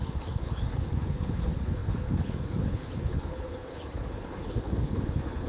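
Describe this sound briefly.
A locomotive horn sounding a steady multi-note chord from a train not yet in sight.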